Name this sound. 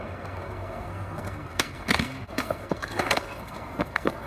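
knocks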